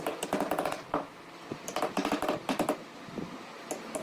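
Steel-headed claw hammer tapping pine slats down into glued mortises in a hardwood chair rail. The taps come in two quick runs of many light strikes, one near the start and one about two seconds in.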